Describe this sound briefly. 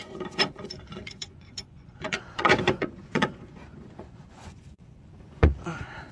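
Irregular metallic clicks and clanks of hand tools, a pipe wrench clamped on the bolt, working a seized lower control arm bolt loose.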